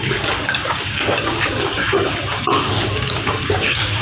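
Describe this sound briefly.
People eating rice and chicken by hand from a shared plate: soft chewing and lip-smacking.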